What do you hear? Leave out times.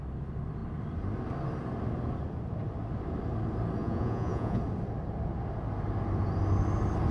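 2022 Toyota Tundra's twin-turbo V6, still on its stock air filter, heard from inside the cab under light acceleration.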